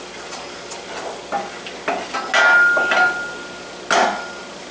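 Wooden spoon stirring garlic and melted butter in a small stainless saucepan: soft scraping, then two sharp knocks of the spoon against the pan about two and a half and four seconds in, the first leaving a brief metallic ring.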